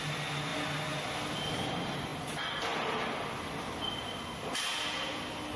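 Steel pipe mill machinery running steadily, a loud mechanical hum with a few sharp knocks about two and a half, three and nearly five seconds in.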